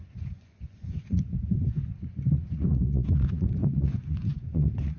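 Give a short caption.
Wind buffeting the microphone.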